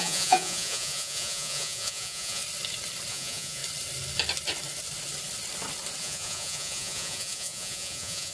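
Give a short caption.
Sliced onion and garlic sizzling in hot oil in a stainless steel pot, with a metal spoon stirring and clicking against the pot.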